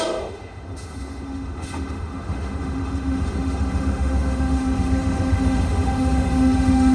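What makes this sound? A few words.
freight train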